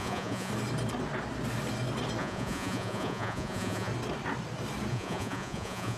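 A food-processing machine running with a steady motor hum and a regular click about once a second.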